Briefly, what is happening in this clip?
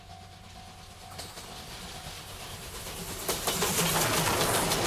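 Level-crossing warning bell ringing in a steady, evenly pulsing tone while steam locomotive C57 180 approaches.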